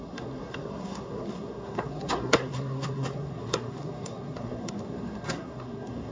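Scattered light clicks and taps from a Hikvision DVR's sheet-metal case and the hard disk inside it being handled, as the drive is shifted to line up with the case's mounting holes, over a steady low hum.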